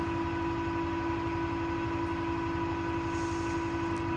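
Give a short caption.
Metal lathe running with a steady motor whine.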